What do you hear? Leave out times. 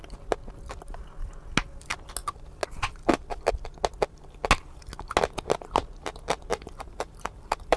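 Dry baked clay being bitten and chewed, some pieces coated in a wet paste. Many sharp, irregular cracks and crackles come as pieces snap off and are ground between the teeth.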